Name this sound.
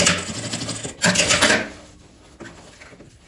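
sewing machine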